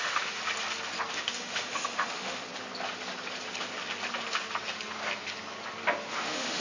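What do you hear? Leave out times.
John Deere 200C LC hydraulic excavator's diesel engine running steadily under load.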